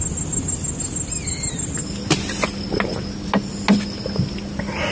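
Crickets chirping in a rapid, steady pulse. From about two seconds in, a handful of sharp clicks and knocks come through as gear is handled close by.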